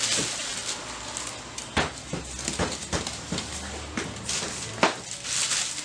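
Irregular knocks and clicks with crinkly rustling, from heong peah biscuits being handled and packed into plastic bags at a steel counter. A low steady hum runs underneath.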